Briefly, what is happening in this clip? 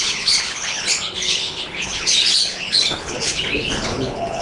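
Many budgerigars chattering and chirping together: a dense run of quick, high warbling chirps with no pause.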